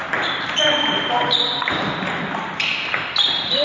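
Table tennis balls clicking off bats and tables in a quick, irregular patter from more than one table, some hits followed by a high ringing ping.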